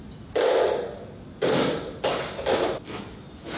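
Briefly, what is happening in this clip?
A series of six sharp knocks and clangs, some ringing like struck metal, each dying away in the echo of a steel-walled shed.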